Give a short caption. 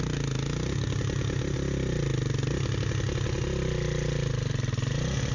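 Suzuki LTZ-400 sport quad's single-cylinder engine running under load as it tows a stuck car on a strap, its note rising and falling several times with the throttle.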